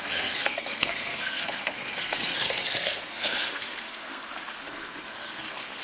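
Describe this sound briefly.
Electric drive of a radio-controlled rock crawler whining as it climbs, its pitch wavering with the throttle.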